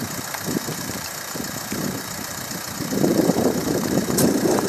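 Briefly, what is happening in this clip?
Mount Etna erupting.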